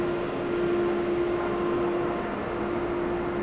At track 9 again... the lockdown stopped four days ago... I hope it is audible that there are much more people and more also coming closer to the microphone. The station is more busy again. A beggar is asking what I am measuring.
Hessen, Deutschland